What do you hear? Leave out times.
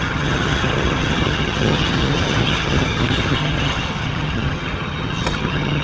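Wind rushing over the microphone of a bike-mounted action camera on a fast road-bike descent, mixed with tyre and road noise.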